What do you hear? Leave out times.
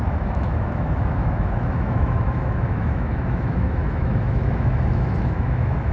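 Steady low rumble of road traffic on the elevated roadway overhead, with a few faint scattered taps.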